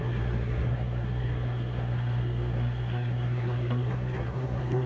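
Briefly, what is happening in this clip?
Yanmar B37 mini excavator's diesel engine running steadily under hydraulic load, its pitch shifting as the boom and bucket work. Several sharp knocks and scrapes sound as the grading bucket digs through leaves, dirt and rock.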